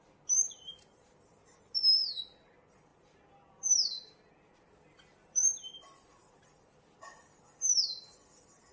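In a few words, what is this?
finch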